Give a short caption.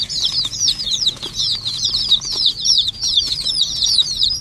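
A crowd of young chicks peeping without pause, many short, high, falling calls overlapping.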